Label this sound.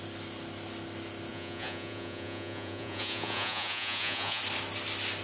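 bag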